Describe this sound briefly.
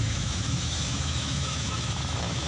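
Jeepney engine running steadily as it drives through traffic, with the continuous hiss of tyres on a rain-soaked road and falling rain.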